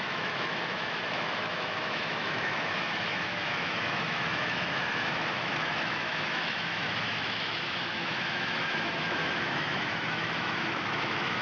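Caterpillar 657E twin-engine scrapers working as a coupled push-pull pair: a steady heavy diesel drone under load, with a faint high whine that drifts slightly lower.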